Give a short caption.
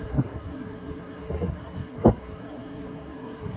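Wind buffeting the microphone in irregular low gusts and thumps, over a steady low hum.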